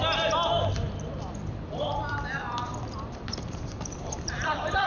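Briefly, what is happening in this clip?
Footballers shouting and calling to each other during play, with the thumps of the ball being kicked.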